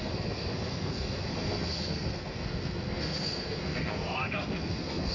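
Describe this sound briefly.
A freight train's tank cars rolling past on the rails, a steady, loud rumble of wheels and cars.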